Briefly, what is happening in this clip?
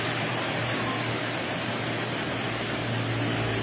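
Steady, loud rushing noise, even throughout.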